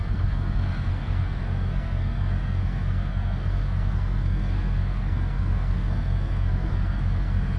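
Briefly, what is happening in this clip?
Vehicle engine idling steadily while stopped, a low even hum.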